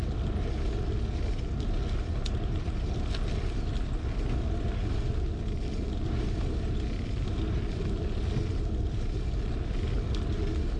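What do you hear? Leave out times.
Steady low rumble of wind on an action camera's microphone mixed with a fixed-gear bicycle's tyres rolling over asphalt.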